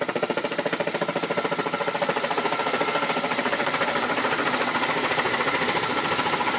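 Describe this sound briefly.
Kamov Ka-32A11BC helicopter approaching low and close, its coaxial rotors and turbine engines making a steady, dense noise with several held tones.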